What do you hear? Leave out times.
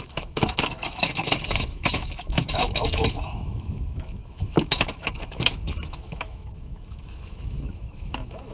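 A just-landed sheepshead flopping on a boat deck.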